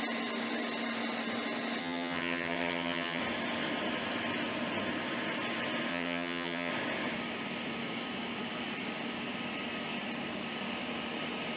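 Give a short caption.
UH-1Y Venom helicopter's twin turboshaft engines and rotor running steadily, with a constant high turbine whine over the rotor noise.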